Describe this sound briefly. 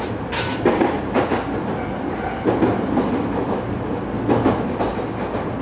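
Running noise inside a JR East 209 series electric train car at speed.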